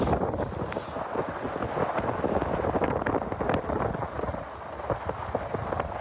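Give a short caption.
A Land Rover Defender's tyres rolling and crunching over packed snow and ice, a loud rumbling noise with the engine humming beneath.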